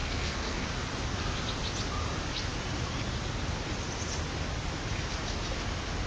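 Steady outdoor hiss with a few faint, short, high bird chirps scattered through it.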